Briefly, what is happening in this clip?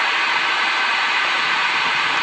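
Leaf blower running steadily, blowing water off wet electrical parts in a truck's engine bay. The sound shifts.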